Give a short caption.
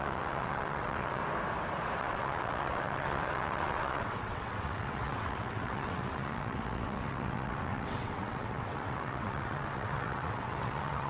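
Steady hum of idling vehicle engines and road noise, stepping abruptly up or down in level a few times.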